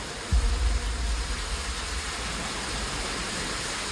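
Torrential storm rain and wind making a steady hiss, with a loud low rumble joining about half a second in.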